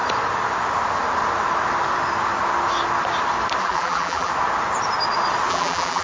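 Steady outdoor background hiss with a few sharp clicks and, about five seconds in, one short high falling whistle.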